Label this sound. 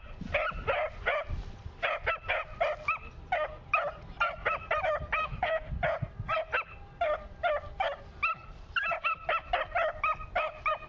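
dog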